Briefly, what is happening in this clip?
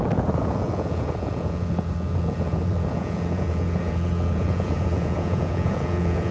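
Speedboat's motor running steadily under way, a constant low drone with a few steady tones, with wind buffeting the microphone.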